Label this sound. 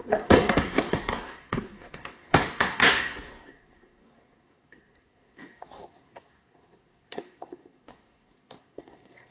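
plastic container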